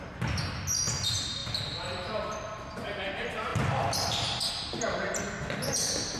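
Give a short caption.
Basketball bouncing on a hardwood gym floor amid sneakers squeaking, echoing in a large indoor hall, with players' voices calling out.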